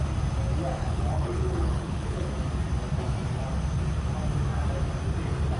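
Steady low roar of a glassblowing hot shop's burners and blowers, running without change, with faint voices under it.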